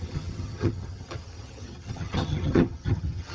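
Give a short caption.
Scattered thumps, knocks and clicks of someone moving about a sailboat cabin and handling the interior fittings, with camera handling noise. A single sharp click.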